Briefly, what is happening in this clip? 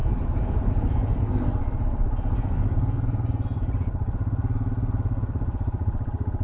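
Royal Enfield Himalayan 411's single-cylinder engine running steadily while the bike is ridden on the road.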